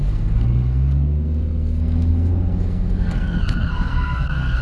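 Nissan 350Z's V6 engine running at low revs as the car rolls slowly, heard from inside the cabin, its pitch rising a little about a second in. A steady high tone joins about three seconds in.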